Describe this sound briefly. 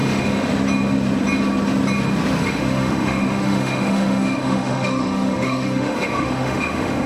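A diesel-led passenger train passes at close range.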